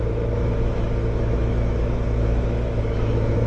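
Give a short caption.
Motorcycle engine under way on the road, its revs climbing and dropping back several times as it pulls through the gears, with a steady rush of wind noise over it.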